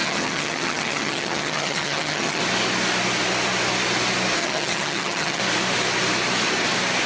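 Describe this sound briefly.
Belt-driven screw air compressor running steadily: a constant rush of air and machinery noise over a low, even hum.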